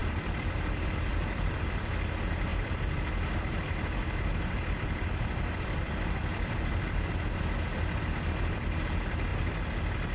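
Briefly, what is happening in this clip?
Fire-truck diesel engines running steadily as a constant drone, with a faint steady whine above it. The engines are working the pumps that feed the aerial ladders' water streams.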